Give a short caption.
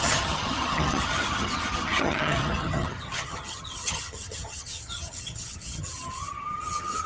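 A cloth rubbing grease into the face of a wooden cutting board: a continuous scrubbing on the wood.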